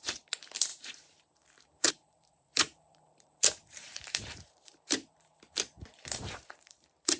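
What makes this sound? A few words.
slime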